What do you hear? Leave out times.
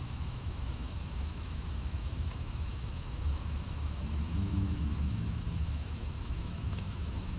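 Steady chorus of night insects, crickets, a continuous high shrill with no change in level, over a low rumble.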